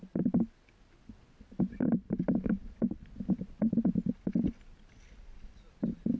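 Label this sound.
boat hull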